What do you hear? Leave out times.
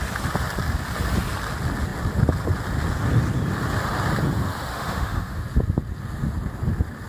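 Wind buffeting the microphone at skiing speed, a fluttering low rumble, over the steady hiss of skis sliding on groomed snow, with a few short scrapes and clicks.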